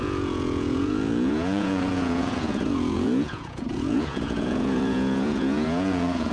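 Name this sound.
dirt bike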